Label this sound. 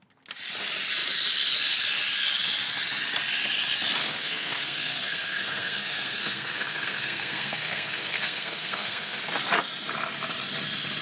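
hiss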